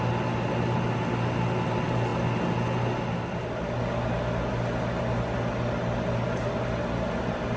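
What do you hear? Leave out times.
A steady machine hum with a low drone and a few faint steady tones.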